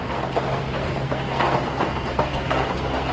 Woody House, 埔里鎮桃米里 - Inside the restaurant
Rainy Day, Inside the restaurant, Frog calls
Zoom H2n MS+XY